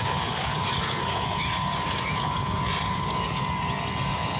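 Steady low rumble with a faint, even hum running through it, and a couple of soft clicks about a second in.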